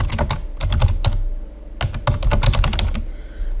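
Typing on a computer keyboard: two quick runs of keystrokes with a short pause between them.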